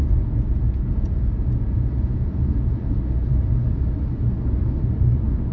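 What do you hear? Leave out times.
A car cruising at motorway speed, heard from inside the cabin: a steady, low rumble of engine and tyre noise.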